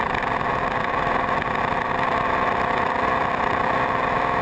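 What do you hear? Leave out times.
Suzuki GS500 motorcycle's parallel-twin engine running at a steady cruising speed, with wind rush over the bike.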